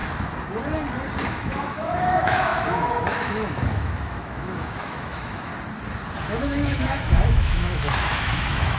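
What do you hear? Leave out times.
Ice hockey rink ambience in a large echoing arena: scattered distant shouts and calls from players and onlookers, with occasional sharp knocks.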